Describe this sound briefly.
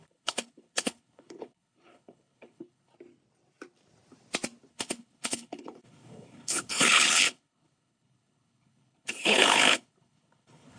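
Workshop power tools.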